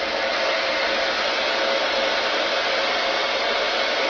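Hair dryer running steadily while drying hair, an even rush of air with a faint steady hum in it.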